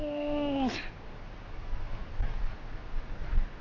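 A person's long drawn-out wail, falling slowly in pitch and ending in a quick upward squeak about a second in, like a strained, playful cry while hanging from a bar. After it, low rumbling noise with several loud bumps on the microphone.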